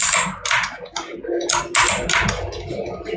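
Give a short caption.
Computer keyboard and mouse clicking in irregular runs of sharp clicks, over a low steady hum.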